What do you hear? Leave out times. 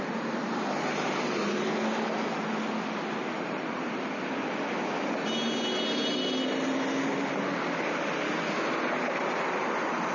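Steady city street traffic with vehicles driving past.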